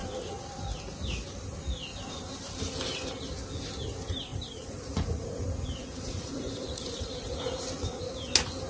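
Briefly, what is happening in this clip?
Summer garden ambience: a steady high-pitched insect drone that breaks off and resumes, with many short falling bird chirps.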